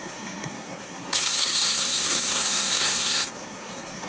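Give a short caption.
Arc welding steel bat-wing brackets onto a tube front axle.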